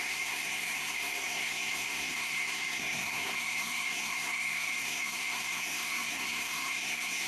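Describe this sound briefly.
Vertical band sawmill running and cutting through a wooden slab, a steady loud mechanical whine with a high hiss.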